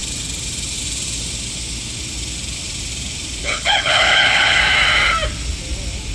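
A rooster crowing once, a single drawn-out call of almost two seconds starting about halfway in.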